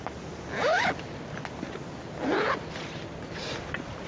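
Zipper of a soft-sided padded gear bag being pulled open in two strokes, each a short zip that rises in pitch, with a few light clicks around them.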